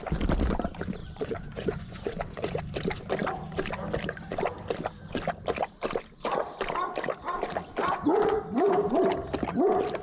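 Livestock guardian dog lapping water, a steady run of quick splashy laps several a second. Near the end a dog whines in four short rising calls.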